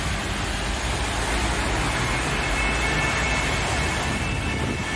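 Steady noise of road traffic passing on a busy street.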